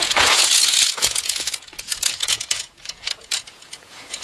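Nylon tent fabric and a plastic bag rustling and crinkling as they are handled, then a run of short, light clicks and taps as the gear is set down and moved.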